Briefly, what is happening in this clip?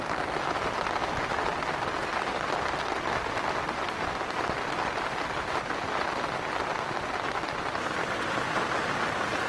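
Heavy rain drumming steadily on a tent's fabric.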